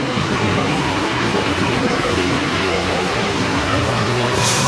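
Loud, steady roar of chicken-slaughterhouse machinery with a low, even motor hum underneath. A brief hiss about four and a half seconds in.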